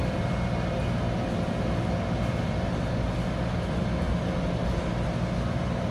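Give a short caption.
Interior sound of a Bombardier Flexity light rail car pulling away from a station and getting under way: a steady hum with a low rumble from the running gear, growing slightly louder as it gathers speed.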